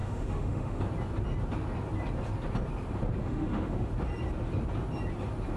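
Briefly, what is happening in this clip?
Narrow-gauge railway carriage running along the track, heard from inside the carriage: a loud, steady rumble of wheels on rail with occasional faint clicks.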